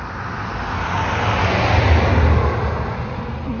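A car driving past close by on the highway: its engine and tyre noise swells to a peak about two seconds in, then fades away.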